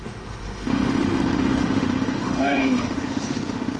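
City street ambience from a film soundtrack: a steady low hum of traffic and a car engine under an even noise haze, growing louder about a second in, with a short spoken word about two-thirds of the way through.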